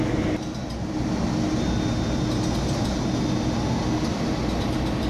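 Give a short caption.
Steady, loud engine-room drone of a ship's running marine diesel generators.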